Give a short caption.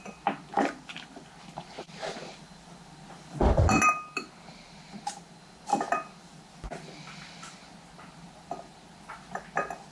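Wooden tongs placing pineapple chunks into a drinking glass: scattered light clinks and knocks against the glass.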